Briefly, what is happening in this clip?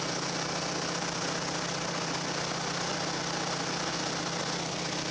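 Noorduyn Norseman's radial engine running steadily in flight, heard from inside the cabin with a steady rush of airflow.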